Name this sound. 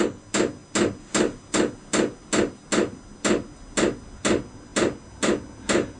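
fuel pump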